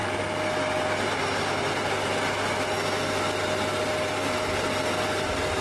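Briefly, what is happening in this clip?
Vacuum cleaner running steadily with a constant hum, while a Dogue de Bordeaux barks at its hose in four short bouts.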